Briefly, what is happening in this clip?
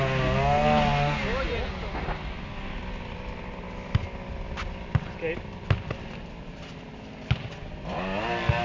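A futnet ball being kicked and bouncing on the court: a dozen or so sharp single thuds scattered through the rally.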